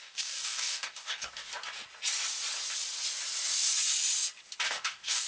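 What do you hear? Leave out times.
Aerosol can of foaming coil cleaner hissing as it is sprayed onto an air conditioner's evaporator A-coil, in long sprays broken by a few brief pauses.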